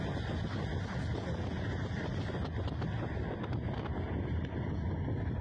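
Steady road and wind noise of a moving car, heaviest in the low end, with wind buffeting the microphone.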